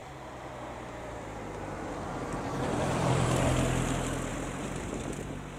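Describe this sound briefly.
A car drives past close by.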